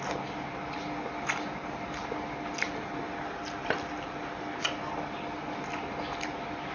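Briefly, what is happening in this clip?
Close-up eating sounds: a person chewing mouthfuls of rice, with scattered small wet clicks and smacks.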